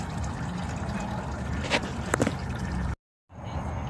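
Automatic transmission fluid trickling and dripping from a 46RE's loosened valve body into a drain pan, over a low steady hum, with a couple of light clicks about two seconds in. The sound cuts off abruptly a little past three seconds.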